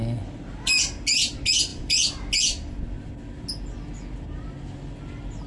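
Five sharp, high-pitched chirps in quick succession, about two a second, from a small bird, a female sunbird held in the hand, followed by a few faint chirps.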